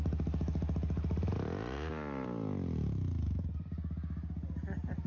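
Sport motorcycle's engine and exhaust running at idle with a rapid, even beat. Around one and a half seconds in, a sound sweeps up in pitch and back down over about two seconds before the steady idle carries on.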